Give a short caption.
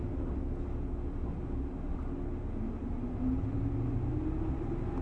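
Running sound of a JR 115 series 1000 subseries electric motor car (MoHa 114).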